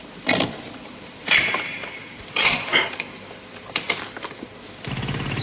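Three sharp knocks about a second apart, then a few lighter clicks; a low steady hum comes in about four and a half seconds in.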